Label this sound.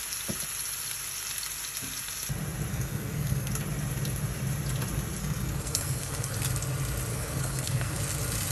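frying steak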